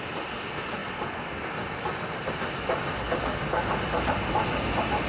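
Steam-hauled train approaching over a cast-iron arch bridge: a rumble that grows from about two seconds in, then sharp, irregular clacks of the wheels over the rail joints.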